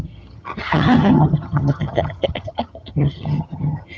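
Border collie vocalizing with one short, rough growling bark about a second in while playing with a ball, followed by a run of quieter short clicks and thumps.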